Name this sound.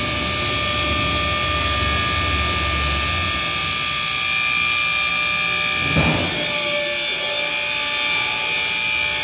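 hydraulic pump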